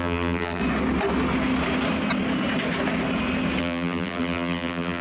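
Heavy diesel earthmoving machinery running steadily: a Hyundai tracked excavator working beside a dump truck, with a steady engine tone over a wide mechanical din. A deep low rumble drops away about a second in.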